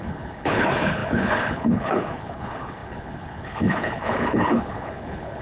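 Wooden slats handled on a workbench: two spells of wood scraping and knocking, the first ending in two sharp knocks about one and a half seconds in, the second about three and a half seconds in.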